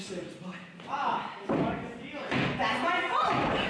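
Actors' voices on a theatre stage, with a slam and heavy thumps in the second half as a second actor comes on stage.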